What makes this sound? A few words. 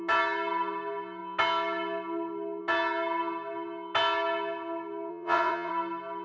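church bell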